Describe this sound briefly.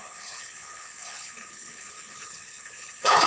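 Wooden spatula scraping and knocking against a metal pot as onions and ginger-garlic paste are stirred and fried.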